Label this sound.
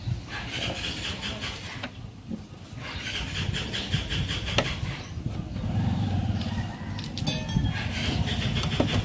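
birds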